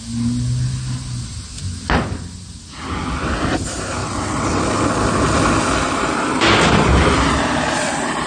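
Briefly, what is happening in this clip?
Oxy-acetylene welding torch.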